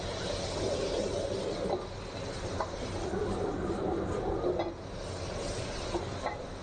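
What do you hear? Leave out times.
Chicken and vegetables stir-frying in a wok over a high gas flame: a steady sizzle over the burner's low rumble, swelling and easing as the food is tossed, with the metal ladle clinking against the wok now and then.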